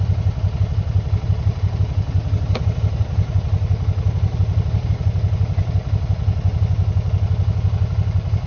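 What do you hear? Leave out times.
Can-Am motorcycle's engine idling steadily: a low, fast, even throb.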